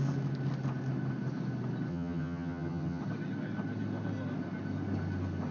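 Boeing 737-800's CFM56-7B jet engines running in reverse thrust during the landing rollout, heard from inside the cabin. A steady rush with a low hum that slides slowly down in pitch as the engines spool back down.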